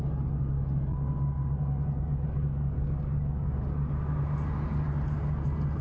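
Cabin drone of a Chevrolet Astra at highway speed, heard from inside the car: steady engine and tyre-on-road noise as the car speeds up gently.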